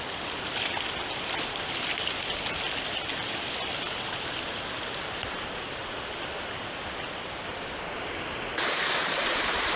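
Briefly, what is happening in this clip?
River water flowing steadily.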